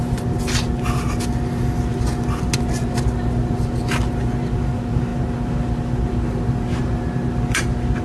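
Hands handling small plastic sealed lead-acid battery cases and a flat plastic cap on cardboard: light rubbing and scraping with scattered small clicks, and one sharp click near the end. A steady low hum runs underneath.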